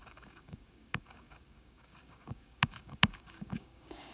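Stylus tip tapping on a tablet's glass screen during handwriting: a few faint, sharp taps spread out, the two loudest about half a second apart near three seconds in.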